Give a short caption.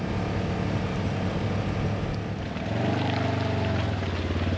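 Gear and a door clattering in the cab of a Polaris General side-by-side.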